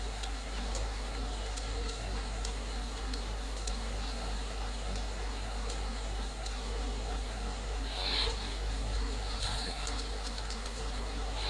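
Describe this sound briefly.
Scattered clicks of a computer keyboard and mouse as text is typed and edited, over a steady low electrical hum.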